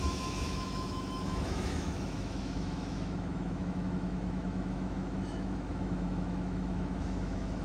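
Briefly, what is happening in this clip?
Tangara electric train heard from inside the carriage as it pulls away and gathers speed: a steady running rumble under a motor hum whose pitch steps up in stages.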